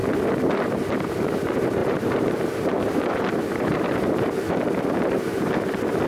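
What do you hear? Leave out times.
Steady drone of a moving boat's engine, mixed with wind rushing over the microphone.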